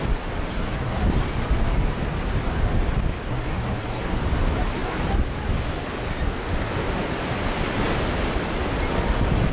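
Whitewater rapids rushing around an inflatable raft as it runs a rapid: a loud, steady rush of churning water, with wind buffeting the microphone.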